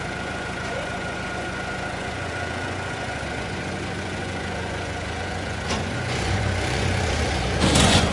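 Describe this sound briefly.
Two diesel tractor engines, a New Holland and an old Ford 5630, running and revving harder as they pull against each other on a chain in a tractor tug-of-war.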